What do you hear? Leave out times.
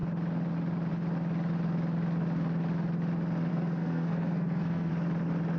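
Air Creation trike's Rotax 582 two-stroke twin engine and pusher propeller running at a steady speed with the trike on the ground.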